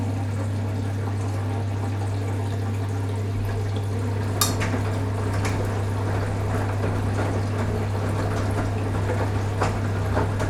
Soundscapes > Indoors
MACHAppl tcl washingmachine eofcycle with beep and birds EM272Z1
A TCL washing machine where, at the end of the cycle, a beep sounds accompanied by bird noises since I forgot to close the window.